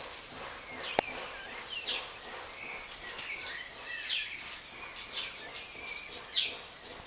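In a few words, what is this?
bird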